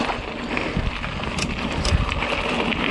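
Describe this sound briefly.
Mountain bike ridden along a dirt singletrack, a steady noise of tyres on the trail with frequent small rattles and knocks from the bike over rough ground, over an irregular low rumble.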